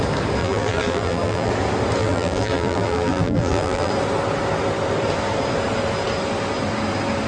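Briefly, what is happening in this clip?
A Bosch BGS21X320 bagless canister vacuum cleaner running steadily with a whining hum.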